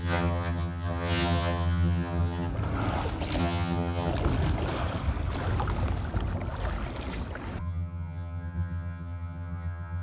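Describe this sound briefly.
Wind buffeting the microphone over choppy sea water splashing and lapping against a seawall.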